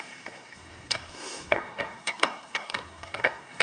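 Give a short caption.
Wooden spoon stirring chopped tomatoes and ginger-garlic frying in hot oil in a non-stick wok.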